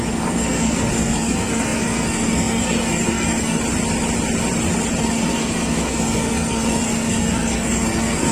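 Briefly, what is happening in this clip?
Steady drone of heavy diesel machinery running.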